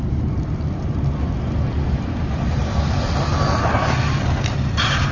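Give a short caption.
Electric Team Associated Reflex 14T RC car running flat out on concrete.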